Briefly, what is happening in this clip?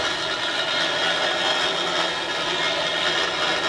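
Rope-cycling bicycle's wheels rolling along its overhead rope during a ride: a steady whirring rumble with a faint mechanical whine.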